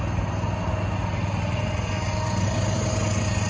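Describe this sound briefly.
Walk-behind reel greens mower's small engine running steadily at an even pitch while mowing.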